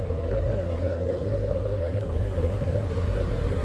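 Heavy diesel container trucks climbing a hill, their engines giving a steady low rumble.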